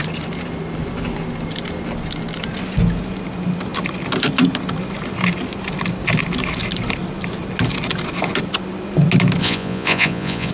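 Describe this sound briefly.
Clicks and rattles of hands and tools fitting aftermarket performance coil packs onto a 3.6 L Jeep engine.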